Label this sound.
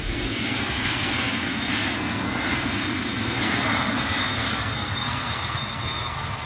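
jet airliner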